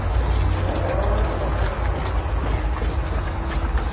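Puppies eating kibble from a metal bowl: scattered crunches and clicks against the bowl, over a steady low rumble and a thin, steady high-pitched tone.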